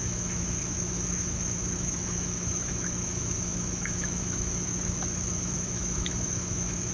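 Night insect chorus of crickets: a steady, unbroken high-pitched trill, with a faint low hum underneath.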